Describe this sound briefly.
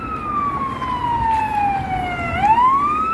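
Fire truck siren wailing.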